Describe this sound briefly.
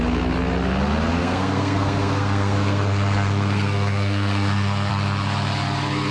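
Tandem paramotor's engine and propeller running at a steady low throttle.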